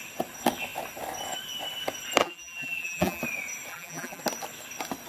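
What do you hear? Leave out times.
A folding pocket knife blade cutting through a cardboard box in several drawn-out, squeaky scrapes that fall in pitch, mixed with sharp clicks and knocks from handling the box and knife.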